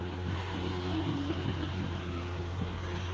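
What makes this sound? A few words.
backhoe engine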